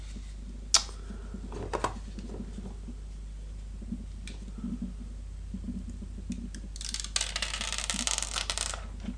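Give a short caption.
Xiaomi Redmi smartphones handled on a desk.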